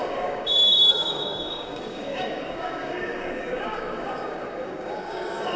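A referee's whistle blown once, about half a second in: a short, shrill blast that fades out over the next second, over a background of voices in the hall.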